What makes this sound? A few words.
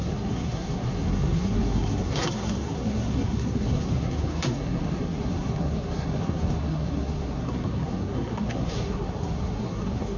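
car interior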